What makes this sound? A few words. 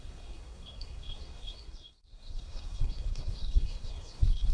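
bird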